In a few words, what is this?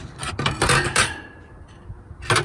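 cordless drill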